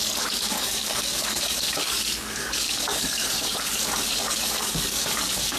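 Kitchen sink faucet running in a steady stream as a man rinses his mouth under it, water splashing into the basin. The hiss of the stream drops away briefly twice, about two and a half seconds in and again near the end.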